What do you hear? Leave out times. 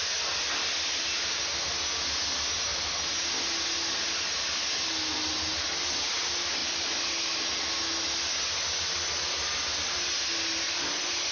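Black & Decker BD75 600 W electric planer, fitted with sandpaper, running steadily with a loud whine while it sands wooden floorboards.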